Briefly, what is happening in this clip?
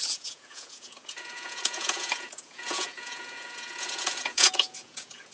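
Juki sewing machine stitching zipper tabs in short, quieter runs, broken by sharp clicks and rustling as the zipper and vinyl are repositioned under the presser foot.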